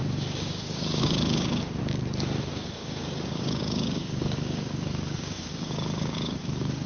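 Domestic tabby cat purring faintly and steadily, a low continuous pulsing with a couple of brief dips between breaths.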